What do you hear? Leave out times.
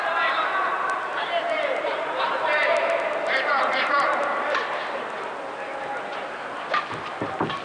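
A badminton rally.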